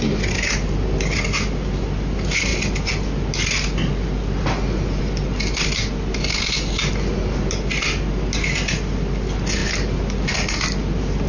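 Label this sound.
spoon scraping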